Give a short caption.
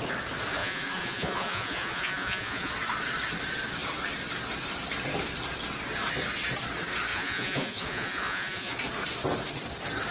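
Water from a hose spray nozzle running steadily, rinsing the shampoo out of a wet dog's coat in a grooming tub, with spray splashing off the fur and into the tub.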